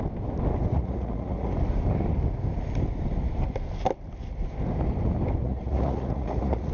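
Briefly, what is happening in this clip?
Wind buffeting the microphone aboard a sailing yacht under way, a loud steady low rumble.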